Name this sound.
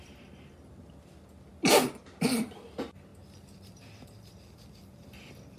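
cough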